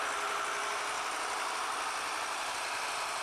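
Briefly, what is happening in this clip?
Small narrow-gauge diesel locomotive's engine idling steadily.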